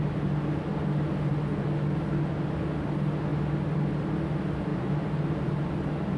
ferry, arrival, funnel at car deck
recorded on night ferry trelleborg - travemuende, august 10 to 11, 2008.